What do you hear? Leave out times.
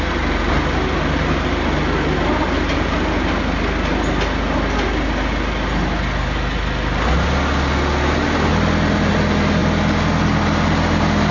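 1986 John Deere 455E crawler loader's diesel engine running.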